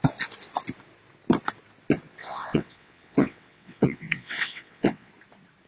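A series of sharp, irregular knocks and clicks, about one every half second, with faint murmur between them.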